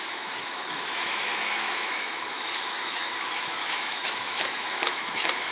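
Steady outdoor background noise around a building site, an even hiss-like rumble with no clear machine rhythm, with a few faint clicks in the second half.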